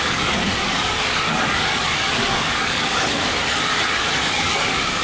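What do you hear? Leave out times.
Steam-hauled heritage train heard from on board a carriage.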